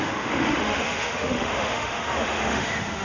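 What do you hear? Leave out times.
Tokyu Den-en-toshi Line electric commuter train running past close by: a steady rumble and clatter of wheels on the rails. A faint whine from the traction motors sits above it.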